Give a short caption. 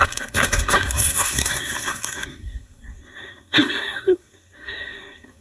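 An Airedale terrier's paws crunching and crackling on dry fallen leaves as it runs up a dirt trail.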